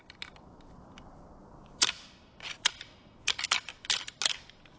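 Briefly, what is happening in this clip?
A pair of deer antlers clashed and ground together by hand.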